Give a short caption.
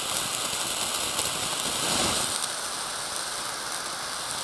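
Small handheld blowtorch flame hissing steadily against a wedge of blue cheese, with the cheese sizzling and crackling as it melts and oozes.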